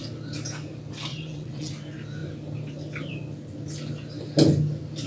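Eating at the table: fingers mixing rice on steel plates with soft chewing and mouth clicks, over a steady low hum. A short, louder thud comes about four and a half seconds in.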